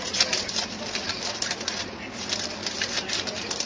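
Florist's wrapping paper crinkling and rustling in irregular crackles as hands fold and gather it around a bouquet.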